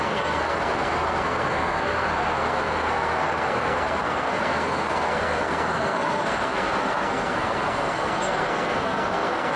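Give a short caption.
Steady, even airport background noise: a continuous distant hum of engines and traffic with no distinct events, and a faint high whistle at times.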